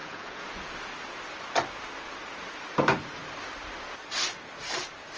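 Cloth wiping the bare painted metal floor of a van: four short swishing strokes in the last couple of seconds, after a click and a knock. A steady hiss of rain runs underneath.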